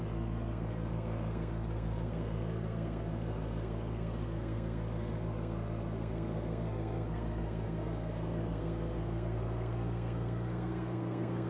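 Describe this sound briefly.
Ferry's engine running steadily with a low hum.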